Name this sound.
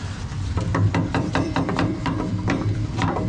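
wrench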